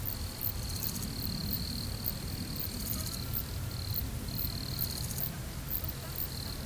Lombron, France - Crickets
On a corner of the Lombron farm, small criquets are singing quietly. This is a peaceful evening in the farm.